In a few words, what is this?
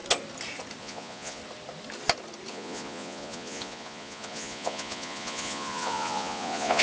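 hand tools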